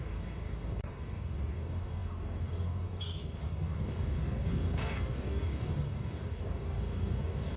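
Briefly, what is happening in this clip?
Auto-rickshaw engine running with a steady low rumble, heard from the passenger seat while riding through city traffic.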